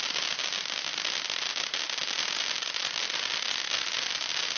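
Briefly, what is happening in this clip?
Multi-effect ground fountain firework spraying sparks: a continuous loud hiss packed with crackling.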